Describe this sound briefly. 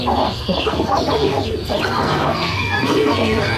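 A flock of chickens, hens and roosters, clucking continuously as they feed together at a trough of wet mash.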